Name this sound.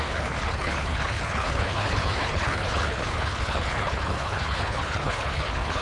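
wind and waves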